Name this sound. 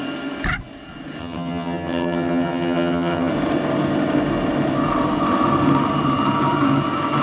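metal lathe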